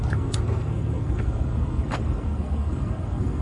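Steady low outdoor rumble with a few brief sharp clicks, about one every second and a half.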